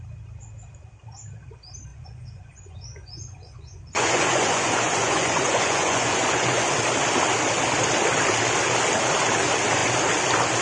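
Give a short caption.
Stream water rushing and splashing close up as a bundle of taro leaves and stalks is swished through it, in two stretches that start and stop abruptly.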